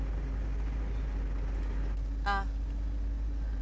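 Car running, heard from inside the cabin: a steady deep rumble of engine and road with a faint constant hum. A brief voice sound comes about halfway through.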